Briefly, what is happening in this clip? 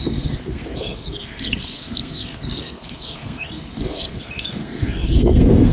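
Small birds chirping and twittering in the background.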